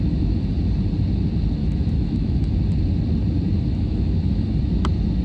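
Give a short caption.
Steady loud rumble inside an airliner's cabin as it descends low on approach to land: engine and airflow noise, with a faint steady high whine above it.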